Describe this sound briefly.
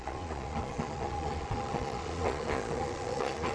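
Hiroshima Electric Railway 3800-series articulated tram approaching and passing on street track: a low rumble and a steady whine, with many clicks and knocks as the wheels run over the rail joints.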